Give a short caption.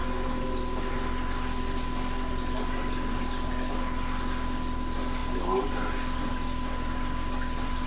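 Steady electrical hum and hiss with a faint high whine held on one pitch.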